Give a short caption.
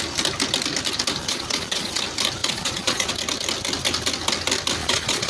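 Tractor-drawn maize planter at work: rapid, even clicking and clattering from its seed-metering units and drive over the steady running of the tractor's engine.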